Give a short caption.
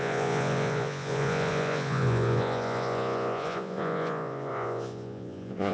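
Volkswagen Lupo slalom car's engine revving up and dropping off again and again as it accelerates and brakes between cone chicanes, with short lifts and climbs in pitch through the gears.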